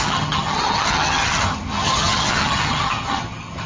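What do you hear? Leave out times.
Small electric motor of a radio-controlled toy Porsche 911 GT3 RS whirring faintly as the car drives across a wooden floor, rising and falling several times.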